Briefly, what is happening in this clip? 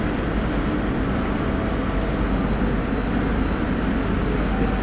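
Bombardier Guided Light Transit trolleybus running close by.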